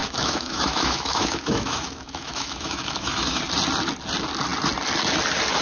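Clear plastic wrapping crinkling and crackling as a rolled canvas is handled inside it, with irregular sharper crackles.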